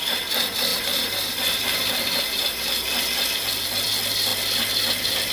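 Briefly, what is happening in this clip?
Lathe gouge cutting into a large spinning wooden vessel blank, a steady scraping, hissing cut with the motor humming underneath.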